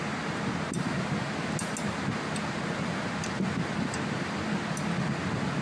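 Scattered light metallic clicks of a hand wrench working the outlet-pipe flange bolts against the turbo's turbine housing, with a pair of sharper clicks about one and a half seconds in. This is the bolt being snugged to pull the flange, gasket and housing together and close the gap. A steady hiss runs underneath.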